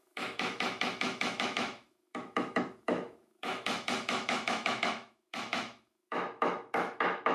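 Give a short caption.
A hand tool is worked quickly across a dark wooden dovetail key, trimming it flush with the corner of a pine pallet-wood tray.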